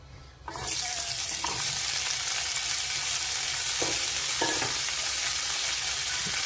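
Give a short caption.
Cut asparagus dropped into hot oil in a nonstick frying pan.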